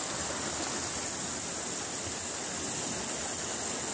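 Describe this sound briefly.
Shallow mountain river rushing over rocks, a steady rush of white water.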